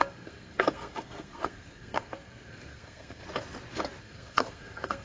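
Scattered light clicks and rubbing, about eight in all, of hands working a new spin-on oil filter onto its threaded mount on a mini excavator's diesel engine.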